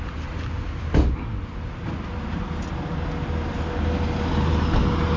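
A vehicle engine running steadily and growing louder, with a single knock about a second in.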